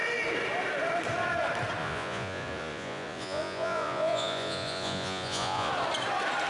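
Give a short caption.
Basketball arena sound with crowd noise and voices, and a basketball bouncing on the hardwood.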